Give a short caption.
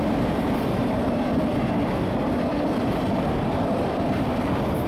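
Union Pacific diesel freight train passing a grade crossing. The lead locomotive's multi-note air horn sounds in long blasts over the engines' low rumble.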